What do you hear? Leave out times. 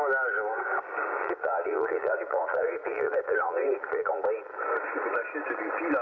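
A distant station's voice received in single sideband on a Yaesu FT-450 transceiver on CB channel 27 (27.275 MHz): thin, narrow and hard to make out under steady hiss.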